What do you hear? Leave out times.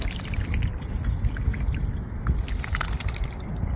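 Mute swans and their cygnets dabbling close by: bills sifting and slurping through shallow water, a dense run of small wet clicks and splashes.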